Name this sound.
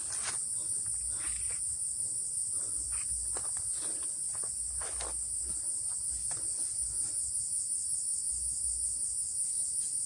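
cicada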